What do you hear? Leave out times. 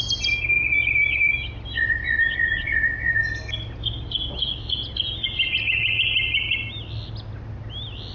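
Wild songbirds singing.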